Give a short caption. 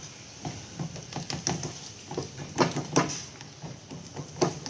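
Irregular light taps and knocks of a spatula against a steel plate as it pats and smooths a soft sweet layer of barfi.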